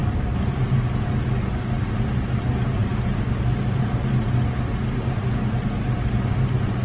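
A steady low mechanical hum with a few faint steady tones above it, unchanging throughout, with no distinct events.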